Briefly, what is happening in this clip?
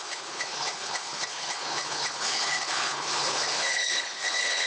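Forrest Model 204 vertical bandsaw, its one-inch, 3-tooth-per-inch hook-tooth blade running at 3,000 feet per minute, cutting through a roll of polypropylene film wound on a hard cardboard core.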